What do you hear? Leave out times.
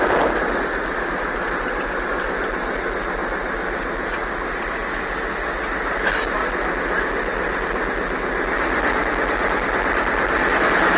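The Sexton self-propelled gun's Continental R975 radial petrol engine runs steadily under way, heard from on board.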